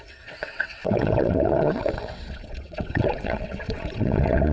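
Water bubbling and gurgling heard underwater, in three swells with quieter gaps between.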